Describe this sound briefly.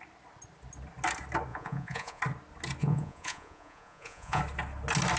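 Irregular small clicks, taps and rattles of hands working a refrigerator's wiring and plastic connectors while a bimetal defrost thermostat is swapped out.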